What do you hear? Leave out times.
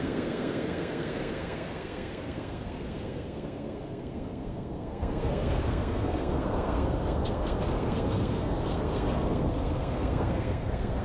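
Ocean surf washing up the beach, with wind noise on the microphone.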